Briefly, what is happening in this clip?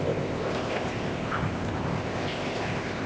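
Small waves washing onto a shallow, coarse-sand beach, a steady surf sound, with wind noise on the microphone.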